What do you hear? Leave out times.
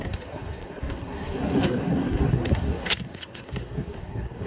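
Low rumble of wind on the microphone with a few sharp clicks and scrapes of fishing pliers and a lip grip working a lure's hooks free.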